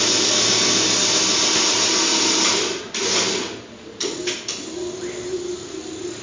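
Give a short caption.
Small electric geared motors of a model truck and rotating trailer running with a steady whir.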